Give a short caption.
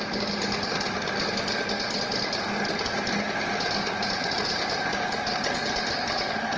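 Maksindo AGR-GRP 150 wet-and-dry grinding mill, belt-driven by an electric motor, running loud and steady while it grinds soaked soybeans into a wet slurry, a continuous machine clatter with a high whine.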